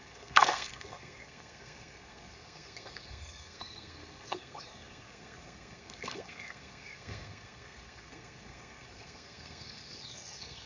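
Water splashing sharply about half a second in as large fish lunge at food on the surface, followed by a few quieter splashes.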